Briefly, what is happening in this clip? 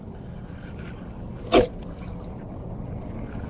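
Steady low hum of a boat motor that slowly grows louder.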